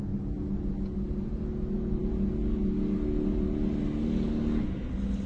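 Old Lada sedan's engine running with a steady low drone that shifts in tone about four and a half seconds in.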